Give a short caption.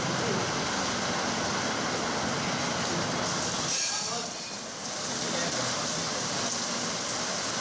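Heavy rain pouring down in a steady, loud hiss, with people talking in the background.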